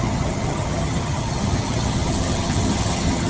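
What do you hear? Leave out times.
A diesel High Speed Train (InterCity 125) passing through a station.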